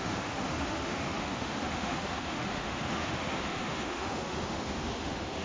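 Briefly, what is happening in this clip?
Loud, steady rushing of a river in flood, the Rio Ipojuca swollen by heavy rain and running high over concrete and debris.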